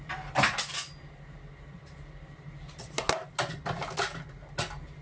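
Scattered clicks and knocks from handling the plastic and metal parts of a ring light tripod stand as it is fitted together: a cluster about half a second in, then several more from about three to five seconds in.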